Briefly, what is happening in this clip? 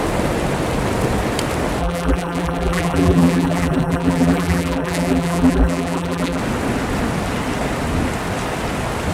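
Steady rain with deep rolling thunder.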